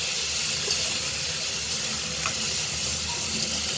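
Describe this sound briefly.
Beef frying in oil in a non-stick pan, sizzling steadily while a metal spatula stirs it, with a few scattered clicks and scrapes of the spatula against the pan.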